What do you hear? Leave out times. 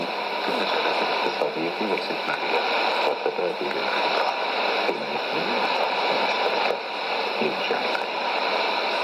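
Arabic-language news speech from Radio Sultanate of Oman received on shortwave AM at 15140 kHz through a Sony ICF-2001D receiver, with steady hiss and static under the voice.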